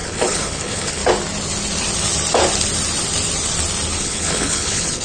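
Silicone spatula stirring and scraping cooked moong dal in a nonstick pot, over a soft steady sizzle from the pot, whose water has cooked dry. A few short knocks of the spatula against the pot, the loudest about two and a half seconds in.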